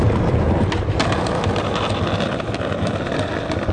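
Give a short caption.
Skateboard wheels rolling on pavement with scattered sharp clacks from the board, over a steady street rumble.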